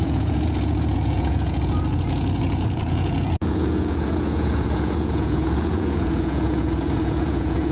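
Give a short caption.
Tuff-truck engine running hard and revving over and over.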